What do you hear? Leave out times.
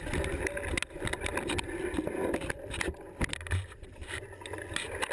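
Rattling and rumbling of a bumpy ride over a rough sandy trail, picked up by a camera mounted on the ride.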